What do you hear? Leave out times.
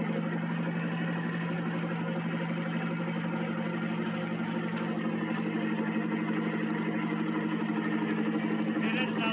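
A fishing trawler's engine running steadily: a low, even drone that does not change in pitch.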